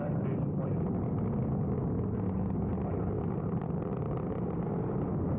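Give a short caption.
Atlas V rocket engine thundering through ascent: a loud, steady rumble with a crackle running through it.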